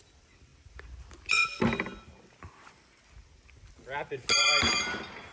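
Thrown horseshoes striking a steel stake: two ringing metallic clangs about one and a half seconds in, then a louder ringing clang about four and a half seconds in.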